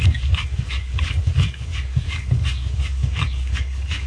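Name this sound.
bolt knob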